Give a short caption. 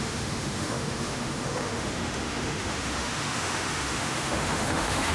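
Steady hiss of a wet city street.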